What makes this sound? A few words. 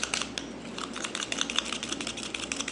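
spoon whisking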